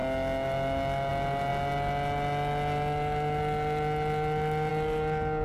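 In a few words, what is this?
car engine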